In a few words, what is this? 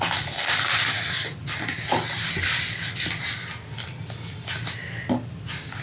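paper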